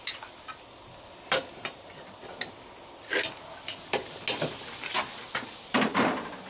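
Metal tongs and a utensil clicking and knocking against the grill rack of a cast iron Dutch oven as racks of baby back ribs are arranged. There are a dozen or so scattered light clicks, the sharpest about halfway through, over a faint steady sizzle of soaked cherry wood chips smoldering on charcoal briquettes beneath.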